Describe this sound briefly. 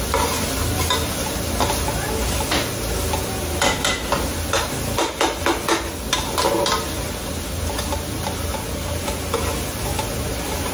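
A slotted spoon stirring a simmering masala in a large metal pot, scraping and knocking against the pot in several short runs of quick taps over a steady sizzle.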